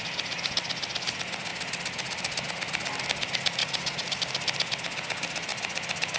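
Spine of a Fällkniven F1 knife scraped quickly and repeatedly along split wood, several strokes a second, raising fine shavings for tinder.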